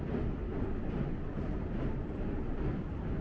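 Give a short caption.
Tokaido Line local electric train running, heard from inside the carriage: a steady rumble with repeated wheel clicks over the rail joints.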